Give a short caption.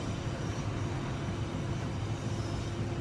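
Loaded coal wagons of a Babaranjang coal train rolling past, a steady running noise of steel wheels on rails with a faint steady tone underneath.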